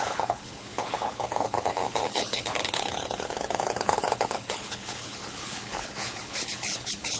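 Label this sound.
marker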